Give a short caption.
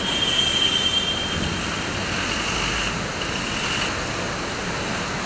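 Busy city street ambience: a steady rumble and hiss of traffic.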